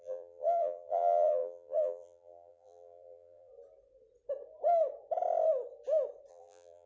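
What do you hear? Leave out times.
Female spotted dove (tekukur) cooing.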